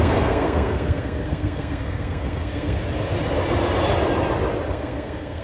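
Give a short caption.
BNSF freight train's open-top hopper cars rolling past close by.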